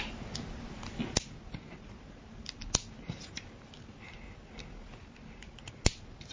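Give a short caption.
Small plastic LaQ puzzle pieces being snapped together by hand: faint, irregular clicks, a few of them sharper and louder.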